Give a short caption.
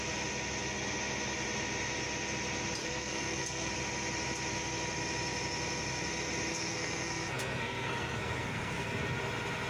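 Flatbed tow truck's engine and hydraulic winch running steadily while a car is pulled up onto the tilted bed.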